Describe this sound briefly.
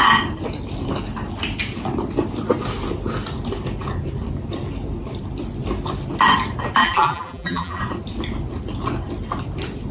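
Dishes and cutlery clinking and scraping during a meal, with faint eating sounds.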